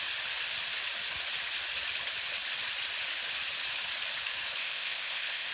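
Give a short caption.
Small creek waterfall pouring steadily over a rock ledge into a shallow pool: a continuous, even hiss and splash of falling water.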